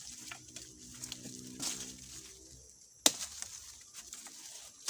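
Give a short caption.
Hands handling sticks in dry leaf litter.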